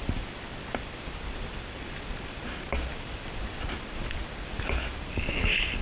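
Scattered light clicks and taps at irregular intervals, a second or two apart, from a handheld camera carried along a dirt forest trail: footfalls and handling knocks on the camera.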